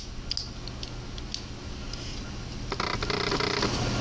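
Plastic Bakugan toy being folded shut by hand: two sharp clicks within the first second as its hinged panels snap into place, a fainter click about one and a half seconds in, then about a second of quick scraping clicks near the end.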